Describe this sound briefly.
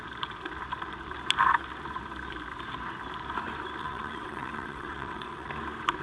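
Steady muffled drone of a mountain bike rolling on asphalt, heard through a bike-mounted camera, broken by a few sharp clicks and rattles.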